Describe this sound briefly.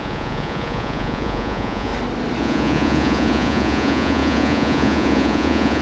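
1954 Caterpillar No. 6 crawler shovel's diesel engine running steadily while the machine is driven.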